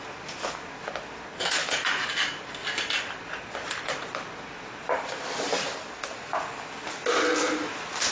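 Cloth rustling and crinkling as its corners are tied in a knot around a bento box, with light handling clicks, and a single sharp knock about six and a half seconds in as the wrapped box is handled and lifted off the wooden table.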